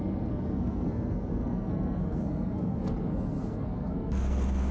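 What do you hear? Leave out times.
Off-road 4x4 vehicles' engine and road noise in three cut-together pieces. First comes a steady engine hum.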